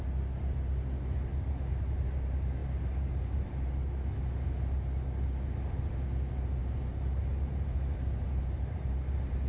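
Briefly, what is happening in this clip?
Steady low rumble of engine and road noise inside a large vehicle's cabin at motorway speed.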